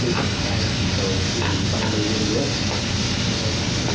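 Steam cleaner nozzle hissing steadily as it blasts hot steam along an aluminium door threshold.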